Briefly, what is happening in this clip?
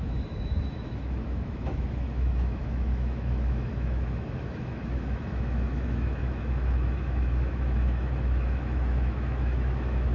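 KiHa 40/47 series diesel railcars pulling into a station, their diesel engines giving a steady deep drone.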